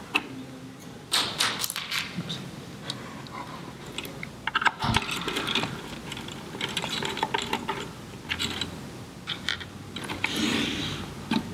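Irregular small clicks, taps and metallic rattles as the mounting-base screws of a KNF diaphragm pump are worked out and the pump is handled inside a sheet-metal instrument chassis.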